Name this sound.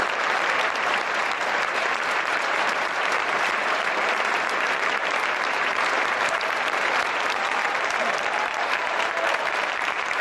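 audience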